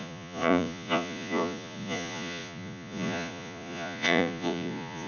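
A spoon stirring boiled cauliflower florets frying in masala in a pan: a few sharp clacks of the spoon against the pan, the loudest about four seconds in, over faint sizzling.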